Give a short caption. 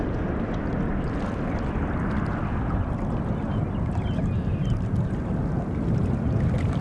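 Airbus A380 jet engines heard from across the water.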